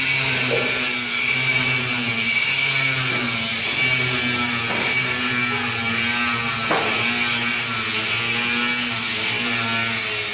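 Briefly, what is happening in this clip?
Steady construction-site machinery noise.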